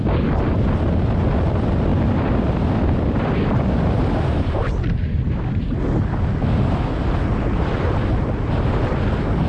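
Wind rushing over the microphone of a camera on a moving motorcycle, a steady loud rush that eases briefly about halfway through.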